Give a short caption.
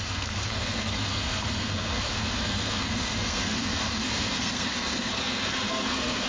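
Passenger express train approaching and passing, with a steady, building rumble of its coaches on the track.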